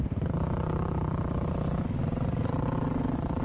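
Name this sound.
dirt bike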